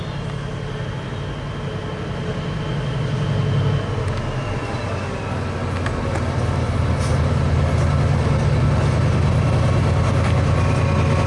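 Class 68 diesel locomotive's engine drones as it draws closer, growing steadily louder, with a brief dip about three and a half seconds in. A loud hiss starts just before the end.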